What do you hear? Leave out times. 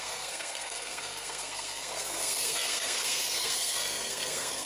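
Sliced onions and tomato paste frying in hot oil in a metal pot: a steady sizzle, stirred with a wooden spoon.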